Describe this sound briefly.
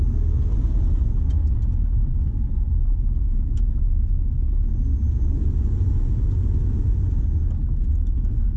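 Car engine running as the car drives slowly over rough ground, a steady low rumble heard from inside the cabin.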